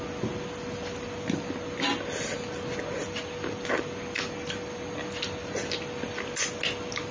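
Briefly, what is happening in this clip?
Eating by hand from steel dishes: scattered small clicks and smacks of chewing and fingers on the food.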